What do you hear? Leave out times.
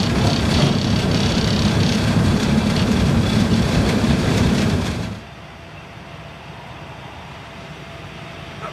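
Electric locomotive under way, heard from on board: a steady low electrical hum.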